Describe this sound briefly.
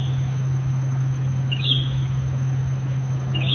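Steady high-pitched drone of insects.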